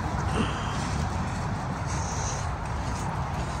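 Muffled hoofbeats of a horse cantering on sand arena footing, under a steady low rumble.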